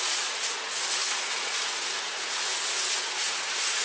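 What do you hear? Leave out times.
Plastic bag crinkling and rustling as it is handled and pulled open around a raw pork leg, in irregular sharp crackles, over a faint steady hum.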